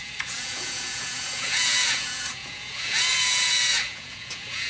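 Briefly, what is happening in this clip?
Small electric gear motors on a tracked hobby robot whining as its pulley-driven crane arm hoists a bucket. A steady whine with a single sharp click gives way to two short motor runs, each rising in pitch as it starts and dropping as it stops.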